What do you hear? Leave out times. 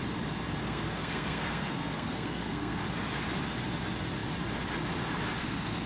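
Sidel SBO 10 rotary stretch blow moulding machine running.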